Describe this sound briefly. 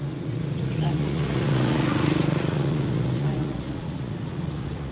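Motor vehicle engines running nearby and passing.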